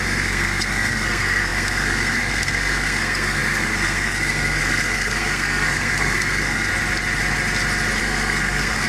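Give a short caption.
IMT 560 tractor's diesel engine running steadily under load while pulling a disc harrow.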